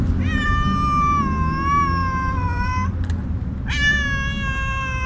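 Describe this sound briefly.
Hungry street cat meowing very loudly: three long, drawn-out meows.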